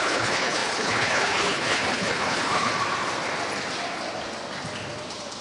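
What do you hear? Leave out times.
Audience applauding.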